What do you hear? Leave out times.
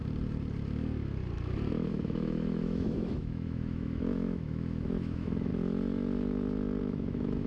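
Dirt bike engine riding on a dirt road, its pitch rising and falling again and again as the throttle opens and closes and the rider shifts.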